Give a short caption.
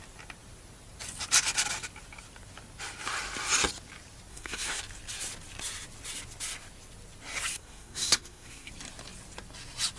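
Unboxing handling noise: cardboard packaging sliding and paper leaflets rustling under gloved hands, in short irregular scrapes and rustles with a few sharp clicks.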